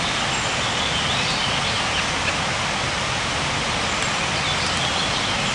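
Steady outdoor background hiss, even in level throughout, with a few faint high chirps.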